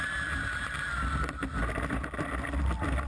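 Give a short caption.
Slalom water ski planing across a lake, heard from a camera on the ski tip: a loud rush of water spray and wind buffeting.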